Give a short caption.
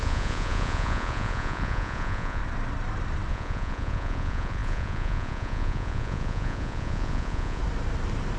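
Car engine idling with a steady low rumble while the car sits parked.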